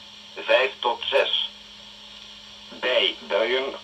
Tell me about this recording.
listening to the wheather forecast of the netherlands coastguard at 19 p.m. the city, the country & me: june 28, 2011